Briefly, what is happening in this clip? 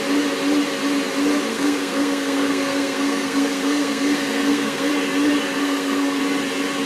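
Countertop blender motor running steadily, blending bananas, avocado, wild herbs and a little water into a smoothie.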